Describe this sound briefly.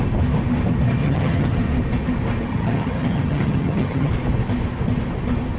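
Express passenger train running at speed, heard from an open coach doorway.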